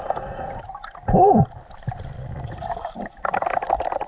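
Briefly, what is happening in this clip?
River water heard underwater through a submerged camera: a steady rushing with gurgling and bubbling, broken by dull knocks and thuds as hands move over the rocky bottom.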